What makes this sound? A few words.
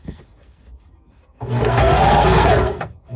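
sewing machine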